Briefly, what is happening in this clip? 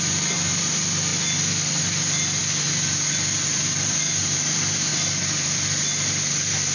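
Steady machine hum with a constant high-pitched hiss, unchanging in level, from equipment running in the endoscopy room.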